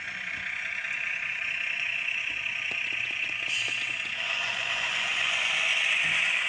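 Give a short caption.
Heljan model AC Railbus's DCC sound decoder playing diesel railbus engine sound through its small on-board speaker as the model runs.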